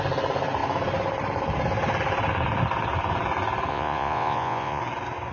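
Pickup trucks in a convoy driving past close by, one after another, their engines and tyres loud as they pass, fading away near the end.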